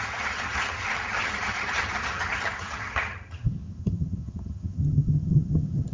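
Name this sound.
applause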